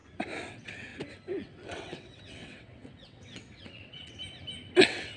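A person doing burpees on a rubber playground surface: hard breaths and irregular thuds of hands and feet landing, the loudest thud about five seconds in. Birds chirp faintly in the background.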